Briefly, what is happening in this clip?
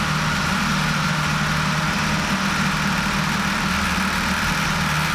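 Piper PA-18-150 Super Cub floatplane's four-cylinder Lycoming O-320 engine and propeller running at a steady cruise power in flight, a continuous even drone.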